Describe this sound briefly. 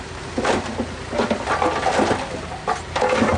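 Heavy earthmoving machinery working.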